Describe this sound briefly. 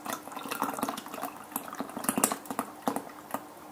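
Hot apple pectin syrup poured in a thin stream into a glass jar.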